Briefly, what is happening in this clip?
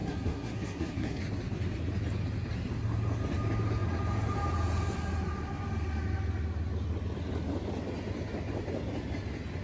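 Freight train's boxcars and tank cars rolling past close by, steel wheels clicking over the rail joints in a steady clickety-clack.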